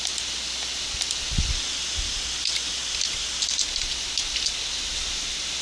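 Scattered computer keyboard and mouse clicks, a dozen or so sharp ticks clustered from about two and a half to four and a half seconds in, as a number is typed into a field. A low thump comes about one and a half seconds in, over a faint steady hum and hiss.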